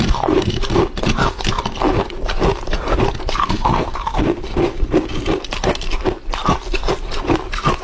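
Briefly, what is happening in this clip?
Refrozen shaved ice crunching between the teeth in big bites: a dense, continuous run of sharp, crackling crunches as chunk after chunk is bitten off and chewed.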